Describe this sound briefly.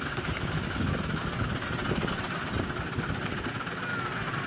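A 7¼-inch gauge miniature steam locomotive, GWR 38xx No.3802, heard from the train it is hauling.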